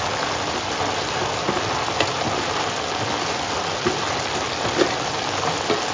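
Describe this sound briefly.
Minced meat frying in a pan: a steady sizzle, with a few sharp clicks.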